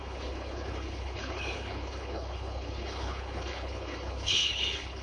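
Farm animals in the background over a steady low hum, with a short high-pitched animal call about four and a half seconds in.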